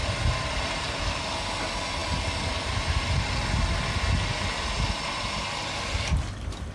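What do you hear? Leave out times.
A tow car's engine running steadily under load as it pulls a boat on its trailer up a slipway.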